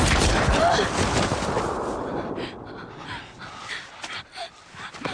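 A sudden loud bang right at the start that rings away over about two seconds, followed by faint scattered rustles and short sounds.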